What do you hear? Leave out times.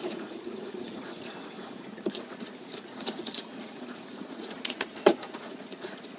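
Gloved hands packing and pressing casting sand into a square metal flask around copper-tube sprues: faint scattered taps, scrapes and rustles of sand and metal.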